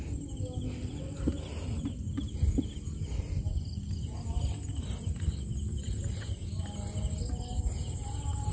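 Insects trilling steadily, a high pulsing buzz, over a constant low rumble.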